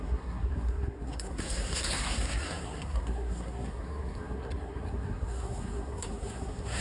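Water splashing in a crocodile pond, twice: about one and a half seconds in and again near the end. A steady low rumble runs underneath.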